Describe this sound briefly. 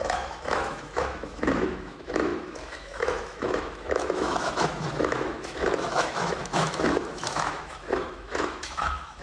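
Ice being bitten and chewed.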